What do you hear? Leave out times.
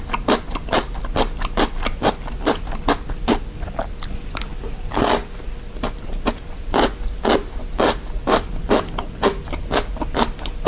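Close-miked chewing of instant ramyun noodles: a long run of sharp, wet mouth clicks and crunches.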